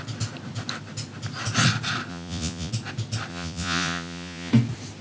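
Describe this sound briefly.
Panting breaths.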